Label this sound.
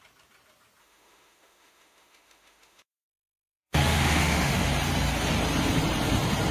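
tractor engine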